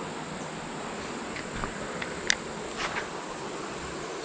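Steady high-pitched insect chorus over a low background hiss, with a few faint clicks and one sharper tick about two and a half seconds in.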